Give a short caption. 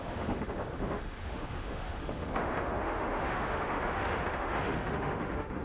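Heavy wind buffeting the microphone of a camera on a moving car, a loud, rumbling rush over the car's road noise.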